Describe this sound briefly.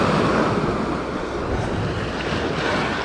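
Sea waves washing against shoreline rocks, with wind buffeting the microphone.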